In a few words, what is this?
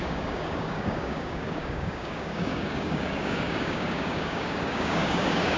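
surf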